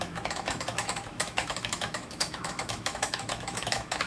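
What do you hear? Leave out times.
Continuous fast typing on a CM Storm Novatouch TKL keyboard with Topre electrostatic capacitive switches and KBTalking PBT side-printed keycaps.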